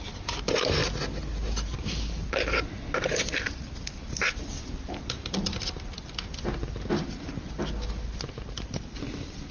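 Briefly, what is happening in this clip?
Hands handling the plastic case of a LEGO Mindstorms EV3 brick while fitting a microSD card and plugging a USB Wi-Fi dongle into its port: scattered light clicks and scraping.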